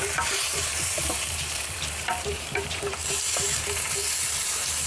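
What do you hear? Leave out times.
Chicken pieces frying in lard in a clay cazuela, with a steady sizzle. A wooden spoon stirs them, scraping and knocking against the clay pot in scattered sharp ticks.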